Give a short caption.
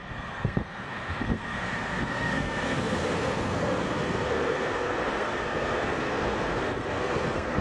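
Long freight train of covered hopper wagons rolling past close by, its wheels running on the rails.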